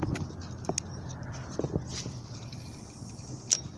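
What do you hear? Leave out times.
Steady low outdoor rumble, with scattered light clicks and scrapes.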